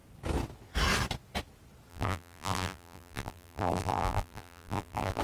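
Thick cardboard pages of a board book being handled and turned by a small child: a series of short scrapes and rustles, coming more often in the second half.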